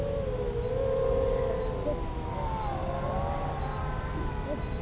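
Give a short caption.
FPV quadcopter's brushless motors on a 4S battery whining in flight. The pitch wavers and glides up and down with the throttle, and splits into several close tones as the motors run at slightly different speeds, over a low rumble.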